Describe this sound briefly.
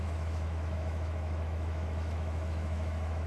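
Truck-mounted water well drill rig running under load, its 900 CFM air compressor driving a down-hole air hammer with a 9-inch bit into rock.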